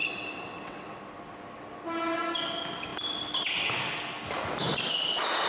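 Sounds of a badminton doubles rally: a quick string of sharp racket hits on the shuttlecock and shoe squeaks on the court floor, many with a short high ringing tone after them, with a louder rush of noise in the last couple of seconds.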